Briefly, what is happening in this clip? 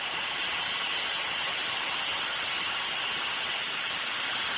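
CNC router spindle running steadily under load as its bit carves wood, a continuous high-pitched machine noise that holds even throughout.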